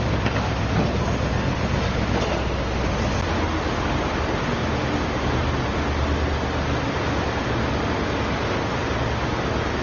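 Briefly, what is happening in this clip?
Classic car engines running as the cars are driven out of the show hall.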